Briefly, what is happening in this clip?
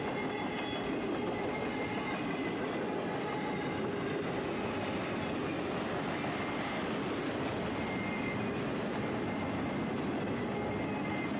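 Double-stacked container well cars of a freight train rolling past close by, a steady loud rush of wheels on rails with a steady high whine over it.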